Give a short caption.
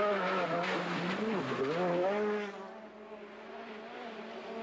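Renault 5 Turbo rally car's turbocharged four-cylinder engine driven hard, its pitch climbing and dropping again and again with throttle and gear changes.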